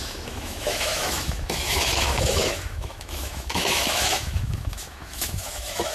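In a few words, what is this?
snow shovel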